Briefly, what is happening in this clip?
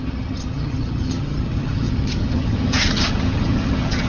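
A low, steady motor drone.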